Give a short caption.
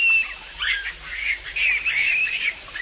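A chorus of many small birds chirping and twittering over one another: dense, short rising and falling calls.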